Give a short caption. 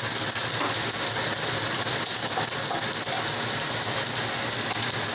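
Chopped garlic and red onion sizzling in hot oil in a pan as they are sautéed, with a spoon stirring them and now and then clicking against the pan.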